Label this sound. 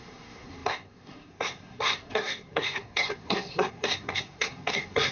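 spoon and plate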